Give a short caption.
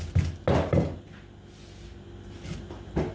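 Wooden pestle pounding garlic and dried chilli in a wooden mortar.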